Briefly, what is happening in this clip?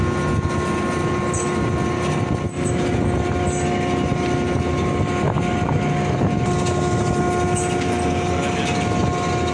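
Deck machinery of a floating crane running: a loud, steady drone with a steady whine held throughout.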